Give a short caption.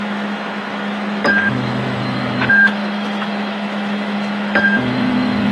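FABX XL 3D printer beeping in short single tones that come in pairs, with a low steady whir of its stepper motors between the two beeps of each pair, over a constant low hum.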